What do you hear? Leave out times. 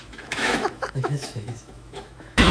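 A person chuckling in a quick run of short laughs.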